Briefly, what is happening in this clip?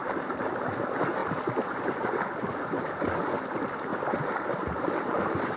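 Continuous water splashing and sloshing from a snorkeller swimming front crawl close by, arm strokes throwing up spray, heard from right at the water's surface.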